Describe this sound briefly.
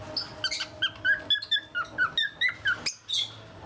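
Young grey cockatiel chattering in quick squeaky chirps and short rising and falling whistle notes, with a couple of brief pauses: the early chatter of a juvenile that is learning to whistle.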